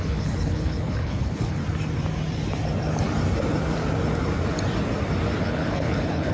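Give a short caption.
Alstom C-series electric railcar standing at the platform, its onboard equipment humming steadily at a low pitch.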